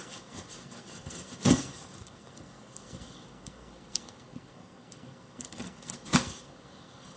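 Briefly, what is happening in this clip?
A cardboard parcel being opened and unpacked by hand. First come scattered clicks and knocks of handling.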